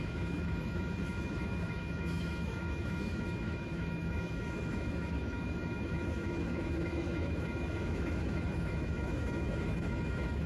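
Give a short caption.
Union Pacific manifest freight train's cars rolling past over a grade crossing: a steady, loud rumble of wheels on rail, with a steady high ringing tone above it.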